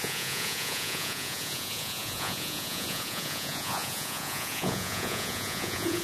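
Tilapia frying in hot oil in a pan: a loud, steady sizzle, with a few faint knocks near the middle.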